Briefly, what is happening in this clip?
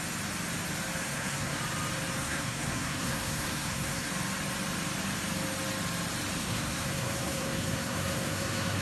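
Single-stage PP/PE film granulator line with agglomerator running: a steady machine hum with a constant hiss over it, unchanging throughout.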